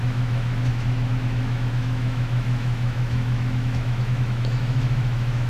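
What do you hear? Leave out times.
Steady low machine hum with an even airy hiss: a gaming PC's cooling fans and liquid-cooler pumps running while a GPU benchmark loads the graphics card.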